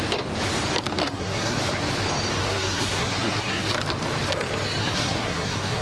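Steady factory-floor machinery din, a constant low hum under a noisy wash, with a few sharp metallic clicks from bench work on rifle bolt parts.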